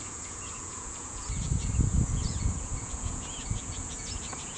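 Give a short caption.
Steady high-pitched buzz of insects from roadside forest.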